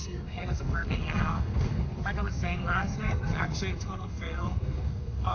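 A woman talking inside a car's cabin over the steady low rumble of the car riding along.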